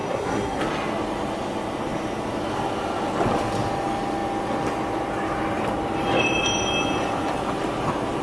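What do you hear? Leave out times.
Steady mechanical hum of a 55-ton vertical dental floss making machine running, with scattered sharp clicks and knocks.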